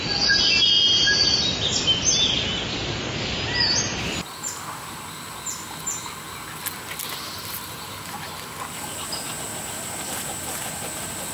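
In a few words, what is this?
birds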